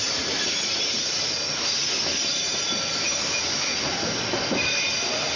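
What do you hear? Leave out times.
A long, heavy freight train's wagons rolling past, the wheels squealing on the rails and clicking over the rail joints.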